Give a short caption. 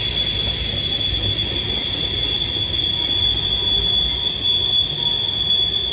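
Freight train of covered hoppers and tank cars rolling past with a steady low rumble of wheels on rail.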